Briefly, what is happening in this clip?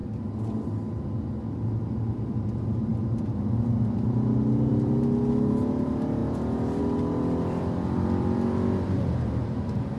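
Car engine under hard acceleration on a circuit lap.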